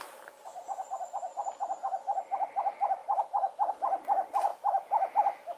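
Small owl giving a steady series of about twenty short hoots, roughly four a second, growing a little louder and stopping shortly before the end.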